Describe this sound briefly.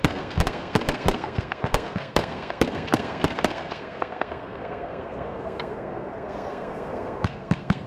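Lesli Big Blue Box, a 90-shot 25 mm fireworks cake, firing in quick succession: rapid launch thumps and star bursts over a steady hiss.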